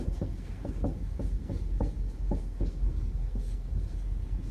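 Dry-erase marker writing on a whiteboard: a faint run of short, irregular strokes as an equation is written out.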